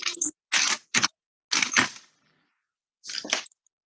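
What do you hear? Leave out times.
Handling noise from cut glass pieces being moved about on a newspaper-covered glass base: several short rustling, scraping bursts with brief gaps between them.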